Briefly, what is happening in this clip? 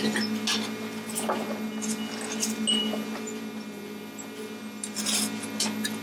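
Scattered light clicks and taps of metal and solder wire being handled while brass lamp spinnings are soldered, over a steady low hum.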